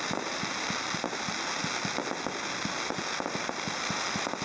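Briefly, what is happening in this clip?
Fireworks going off.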